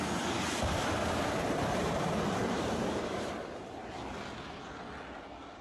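A drag-racing motorcycle running at full throttle down the strip. Its noisy roar starts abruptly about half a second in, then fades away as the bike goes down the track.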